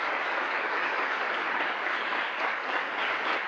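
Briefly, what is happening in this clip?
Audience applauding.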